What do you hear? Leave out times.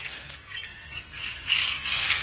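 Austral parakeets calling: a steady run of short, high chirps.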